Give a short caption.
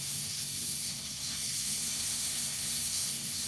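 Compressed air and methyl alcohol hissing strongly and steadily out of the open end of a refrigerator condenser's copper outlet pipe, over the steady hum of the running freezer compressor. The strong hiss comes from the high discharge pressure of the freezer compressor as the methyl flush drives moisture out of the condenser before the filter-dryer is fitted.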